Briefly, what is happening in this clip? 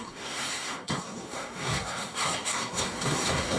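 A spoon stirring pancake batter in a glass bowl, scraping and clinking against the glass in uneven strokes, with a few sharper knocks.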